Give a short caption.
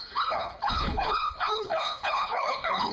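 A small dog whining and yelping in quick, high-pitched cries, over and over, in excited greeting of an owner back after a long absence.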